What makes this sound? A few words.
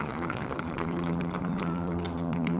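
applause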